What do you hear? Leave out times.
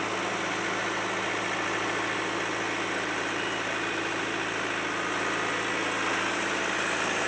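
John Deere compact tractor engine running at a steady, unchanging speed.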